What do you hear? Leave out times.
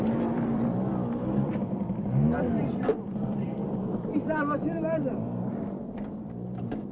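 Emergency-vehicle siren.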